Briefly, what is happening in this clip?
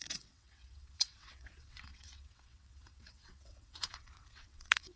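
Dry twigs crackling and snapping in a small smoky wood fire: scattered light crackles with a few sharper snaps.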